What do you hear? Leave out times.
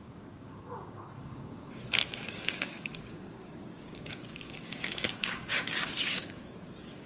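Crisp crinkling and rustling in short bursts as stiff sheets of leaf gelatine are pulled from their packet and handled.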